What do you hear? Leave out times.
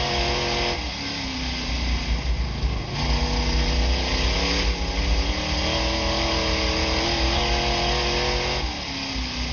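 Midwest Modified dirt-track race car's V8 engine heard from inside the car at race pace.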